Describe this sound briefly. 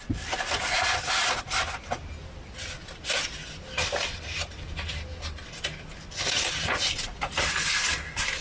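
Paper rustling and scraping in short, irregular bursts as sheets and offcuts are handled, slid and tucked into a folded-paper book.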